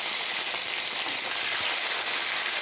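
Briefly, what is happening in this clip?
Marinated rohu fish steaks sizzling as they shallow-fry in hot oil in a kadhai: a steady frying hiss, with a few light clicks of the spatula against the pan as pieces are added and moved.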